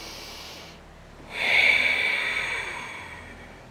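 A woman breathing audibly: a soft breath, then about a second and a half in a louder, longer breath that slowly fades.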